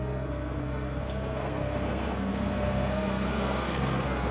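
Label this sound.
skid-steer loader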